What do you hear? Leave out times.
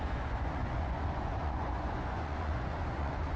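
Steady, continuous road traffic noise from a dual carriageway, heaviest in the low rumble.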